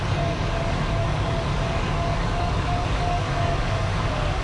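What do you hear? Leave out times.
Steady rushing airflow in a DG-800 glider's cockpit, heaviest in the low end. Over it.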